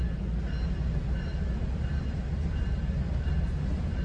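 Steady low rumble of a GO Transit bilevel train coach running along the track, heard from inside the passenger cabin.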